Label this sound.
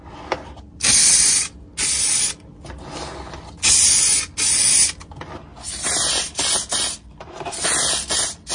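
spray paint can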